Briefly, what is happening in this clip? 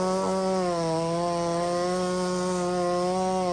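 Gas chainsaw running at high speed as it cuts into an old wooden utility pole, its pitch sagging each time the chain bites.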